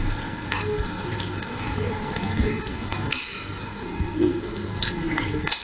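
Small side cutters snipping the excess wire of a freshly wound 24-gauge 316L stainless steel vape coil on a coil jig: two sharp snips, one about halfway and one near the end, among faint clicks of the tools being handled.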